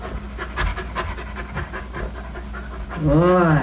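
Airedale terrier puppy panting softly, then near the end a drawn-out voice sound that rises and falls in pitch.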